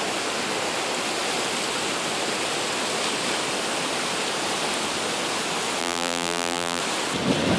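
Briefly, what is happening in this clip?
Floodwater rushing across a flooded street like rapids, a steady rushing noise.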